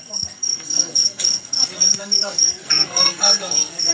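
A cricket chirping steadily in a high, even pulse, about five chirps a second, over low murmured voices.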